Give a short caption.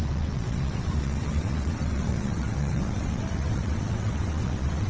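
Convoy of sports cars and supercars crawling past with their engines running in a steady deep rumble, with a few brief revs.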